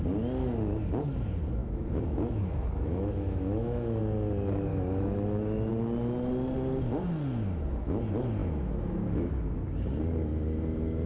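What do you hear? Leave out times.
Big motorcycle engine pulling away and accelerating hard up through the gears. It rises in pitch, drops back at each shift, and climbs again several times.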